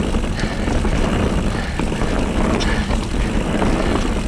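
Mountain bike rolling fast down a dry, stony dirt trail: a steady rumble of tyres over loose rock and gravel, with many small clicks and rattles from stones and the bike, and wind buffeting the microphone.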